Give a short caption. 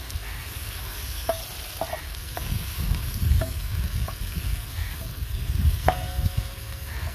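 Chopped onion sizzling in hot oil on a wide flat tawa, a steady frying hiss. A wooden spatula stirs it, knocking on the tawa several times with short ringing taps.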